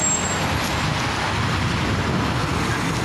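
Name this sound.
traffic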